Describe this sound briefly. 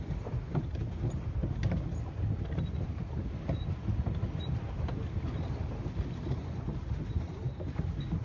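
A boat moving over lake water: a steady, uneven low rumble with wind buffeting the microphone.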